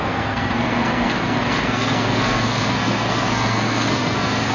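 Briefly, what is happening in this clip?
Steady road traffic noise from cars driving on the city streets.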